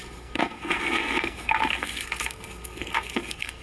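Small pieces of lump charcoal crackling and crunching as they are squeezed and crumbled by hand into biochar, with a sharp snap about half a second in and another near the end.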